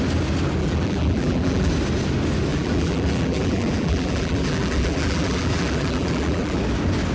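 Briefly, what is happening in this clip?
Flatcars of a freight train loaded with large pipes rolling past at close range: a steady, loud rumble and clatter of steel wheels on the rails.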